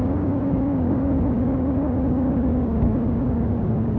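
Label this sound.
engine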